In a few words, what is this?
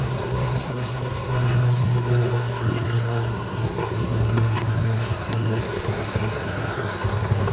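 RC truck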